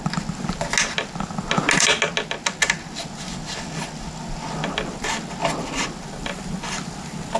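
Light, irregular clicks and ticks of a hex key turning a small screw into a cable-port cover on a carbon bicycle frame, with a quick cluster of clicks about two seconds in.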